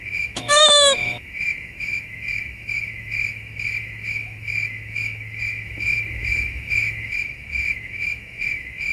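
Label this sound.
cricket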